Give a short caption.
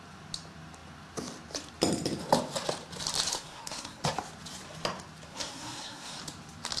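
Cardboard card box being opened and handled by hand.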